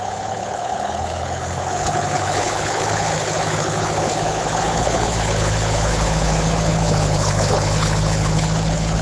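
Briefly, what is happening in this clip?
1989 Mitsubishi Pajero's engine working through deep mud, its note rising and falling as the throttle is worked.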